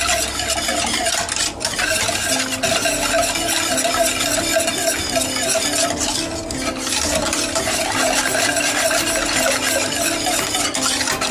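Wire whisk beating a thin, cold milk, flour and starch pudding mix in a stainless steel pot: continuous rapid swishing of the liquid with light ticking of the wires against the pot, the raw mix being whisked smooth before heating.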